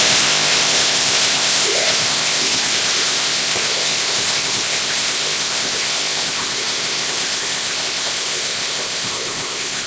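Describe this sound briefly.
Waterfall: thin streams of water falling down a rock face and splashing below, a steady, even rush of water.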